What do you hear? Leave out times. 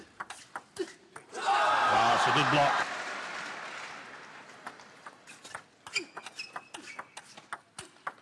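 Table tennis rally: the celluloid ball clicking quickly off bats and table.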